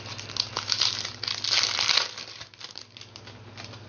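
Crinkling and rustling as Topps Chrome football trading cards are handled and shuffled, busiest in the first two seconds, then quieter with a few soft clicks.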